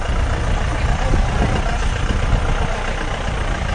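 Mahindra 4x4 jeep engine running steadily at low, idle-level revs with no throttle applied, as the jeep crawls up a steep off-road bank.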